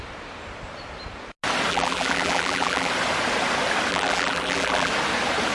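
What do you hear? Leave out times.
Small mountain brook running over stones.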